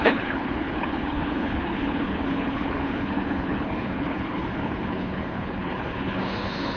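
Mini excavator's diesel engine running steadily as it works an auger drill, with a single sharp knock about a third of half a second in.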